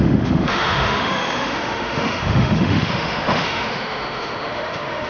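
A loud low train rumble breaks off under a second in, giving way to a Freightliner Class 59 diesel locomotive, with its two-stroke EMD V16 engine, rolling slowly past. Under its steady rumble a thin high whine slowly falls in pitch over about four seconds.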